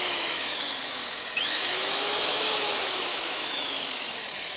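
Mains-powered electric drill running free under no load. Its motor whine slowly falls in pitch, picks up sharply about one and a half seconds in, then slowly falls off again.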